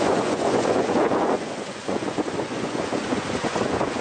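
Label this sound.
bushfire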